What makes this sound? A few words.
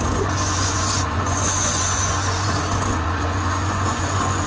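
wood lathe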